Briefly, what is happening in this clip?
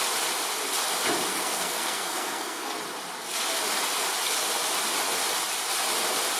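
Steady rushing of running water.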